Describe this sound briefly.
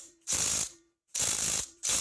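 DeWalt impact driver hammering on a 22 mm snowmobile flywheel nut in about six short bursts. The nut does not break loose.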